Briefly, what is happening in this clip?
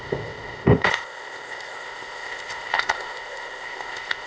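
A few short clicks and knocks of tableware in a quiet room.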